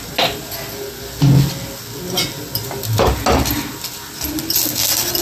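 A spatula knocking and scraping against a kadai while turning a paratha: several short sharp knocks at irregular intervals.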